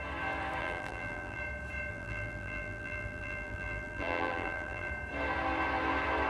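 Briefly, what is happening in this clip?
Norfolk Southern diesel locomotive sounding its multi-tone air horn in about six separate blasts as it approaches a grade crossing, the first few short and the later ones long. Underneath runs the low rumble of the approaching train.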